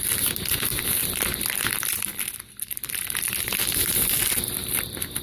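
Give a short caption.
Small clear plastic zip-top bags of nail-art glitter crinkling as they are squeezed and turned over in the hand, in irregular bursts.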